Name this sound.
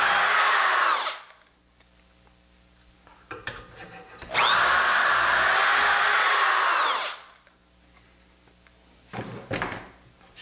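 drill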